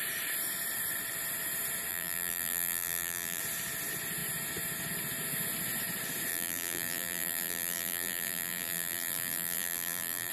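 5-inch gauge live steam locomotive standing with steam hissing steadily.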